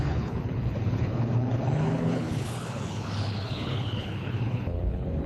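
Car engines revving loudly, their pitch climbing and dropping. A high whine slides down in pitch about two and a half seconds in.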